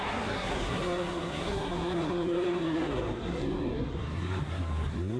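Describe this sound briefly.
Several performance cars accelerating past one after another, their engines revving up and dropping back through the gear changes.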